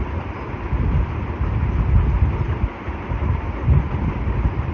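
Low, uneven rumbling background noise with no speech.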